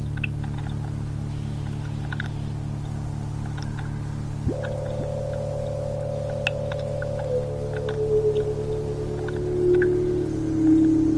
Wave Farm, Acra, NY, USA - Wave Farm streams
Mix of live streams and open mics at Wave Farm in New York's Upper Hudson Valley made on the morning of March 24 including Soundcamp's Test Site of the Acoustic Commons 1, Zach Poff's Pond Station, and Quintron's Weather Warlock.
New York, United States of America, 24 March 2020, 09:30